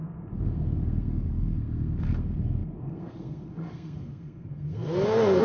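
Motorcycle engine rumbling low, then revving hard near the end, its pitch climbing and wavering as the rear wheel spins on the salt.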